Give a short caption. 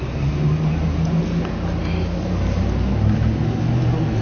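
A motor vehicle engine running close by.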